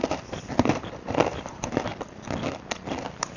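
Crunchy chewing of caramel-coated popcorn, close to a clip-on microphone, with irregular crunches about twice a second.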